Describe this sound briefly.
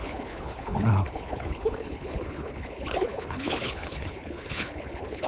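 Shallow creek water running over rocks, with a few short splashes and knocks as a stick pokes and stirs the silt of the creek bed.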